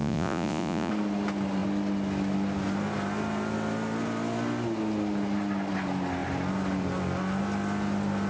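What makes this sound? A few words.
car engine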